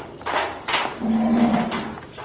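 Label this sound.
duckling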